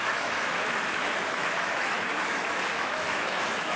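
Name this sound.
crowd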